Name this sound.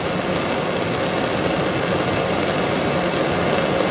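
room tone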